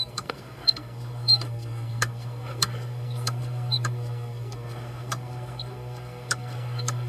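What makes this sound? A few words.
primer pump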